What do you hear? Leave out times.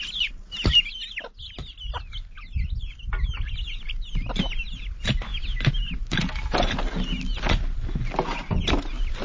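Chickens clucking.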